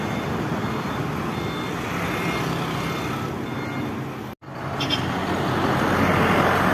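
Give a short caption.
Road traffic with a vehicle engine running steadily.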